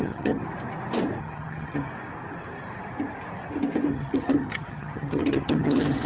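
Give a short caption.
Cordless drill/driver running in a series of short bursts, driving the mounting screws of a replacement ECM evaporator fan motor into its fan guard, with handling knocks between bursts.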